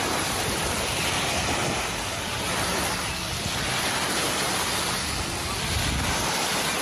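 Small bay waves breaking and washing up on a sandy shore, with wind noise on the microphone that swells briefly a little after five and a half seconds in.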